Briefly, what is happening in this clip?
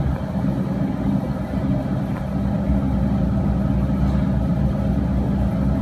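Excavator's diesel engine running at a steady speed: a constant low hum that neither revs up nor dies down.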